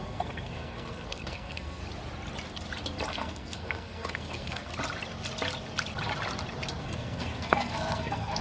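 Water splashing and trickling as a whole raw chicken is rubbed clean by hand in a large aluminium basin of water; near the end the bird is lifted and water runs off it back into the basin.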